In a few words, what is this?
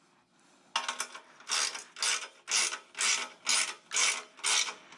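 wrench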